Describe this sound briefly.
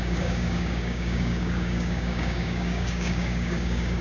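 Steady low hum, with a few faint clicks.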